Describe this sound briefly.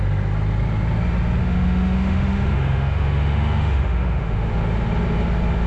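Motorcycle engine running on the move, with heavy wind rush on the microphone, starting suddenly after a moment of silence.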